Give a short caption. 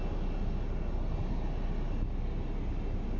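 Jet airliner's engines running at idle: a steady rush with a thin high whine over it, unchanging throughout.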